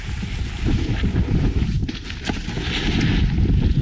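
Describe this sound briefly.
Wind buffeting the microphone with the hiss and scrape of snowboard edges carving across packed snow, the scraping swelling and fading with each turn.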